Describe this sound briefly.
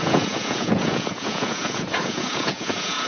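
Lathe chisel cutting a spinning wood blank: a continuous rough shaving noise with many brief breaks.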